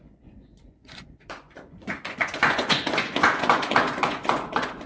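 Small audience clapping: a few scattered claps at first, then about two seconds in a burst of applause from a group of people that lasts about three seconds and thins out near the end.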